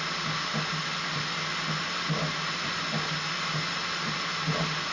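Bambu Lab P1S 3D printer running a print: a steady fan hiss under a low motor hum that swells in short, irregular pulses as the print head moves.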